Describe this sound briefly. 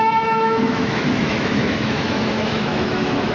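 Indian Railways WAP-7 electric locomotive rolling into the platform at the head of passenger coaches: steady wheel rumble with a low hum and several bursts of hiss.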